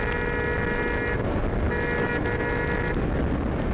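A vehicle horn sounds one steady note, cuts off about one and a half seconds in, then sounds again for about a second. Underneath is the constant rush of wind and engine from a motorcycle riding at highway speed.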